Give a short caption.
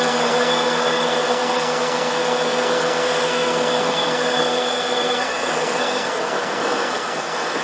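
Kobelco E485 excavator running with its hydraulics under load as it lifts a rolled-over truck back onto its wheels on a chain: a steady mechanical drone and whine whose tones change a few times.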